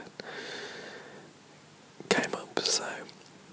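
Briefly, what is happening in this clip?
A man whispering, in short breathy phrases with brief pauses between them.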